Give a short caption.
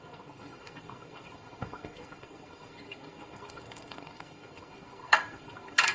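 Thick rice kheer bubbling and plopping in a metal pan as a ladle stirs and pours it.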